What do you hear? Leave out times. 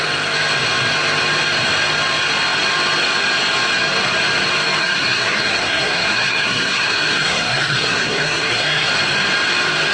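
PM-727M CNC-converted mill cutting an aluminium block.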